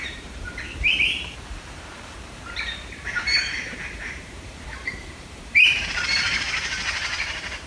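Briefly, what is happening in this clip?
Giant panda biting and crunching a bamboo shoot.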